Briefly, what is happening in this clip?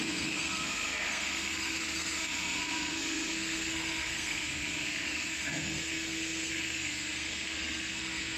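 Steady drone of the foam punching line's machinery running.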